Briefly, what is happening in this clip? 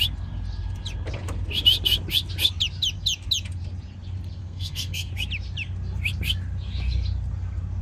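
Newly hatched ducklings peeping in quick high-pitched runs, one run after another, over a steady low rumble.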